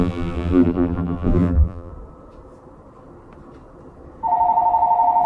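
Electric departure bell ringing as a rapid two-tone trill, starting near the end. Before it, a burst of rumble and hiss fades out about one and a half seconds in.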